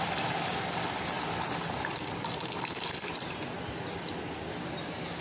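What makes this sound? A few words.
pouring liquid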